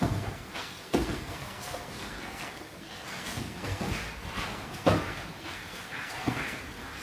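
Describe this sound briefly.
Jiu-jitsu sparring on foam mats: bodies and limbs thudding on the mat amid the scuffle and rustle of cotton gis, with a few sharper thuds.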